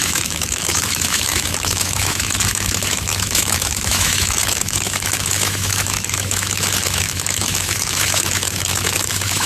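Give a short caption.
Continuous wet crackling of paddy mud and water being worked by hand and foot, over a steady low hum.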